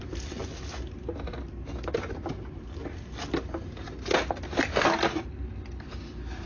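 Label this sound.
bubble wrap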